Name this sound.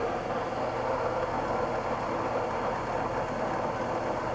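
drill press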